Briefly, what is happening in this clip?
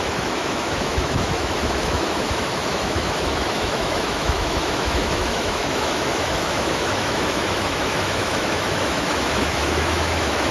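Shallow mountain creek running steadily over stones, a continuous rushing hiss, with low wind rumble on the microphone now and then.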